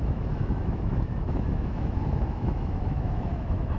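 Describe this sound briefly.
Wind rushing over the microphone of a camera mounted on a hang glider in flight: a loud, steady, low buffeting rumble.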